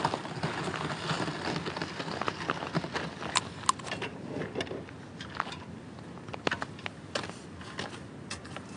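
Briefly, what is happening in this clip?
Wind rumbling on the microphone, with crackling and scraping from footsteps and a sled towed across the ice.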